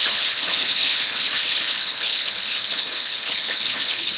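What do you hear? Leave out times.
Small whole fish frying in hot oil in an aluminium wok: a steady sizzle, with a metal spatula scraping and tapping the wok as it turns them.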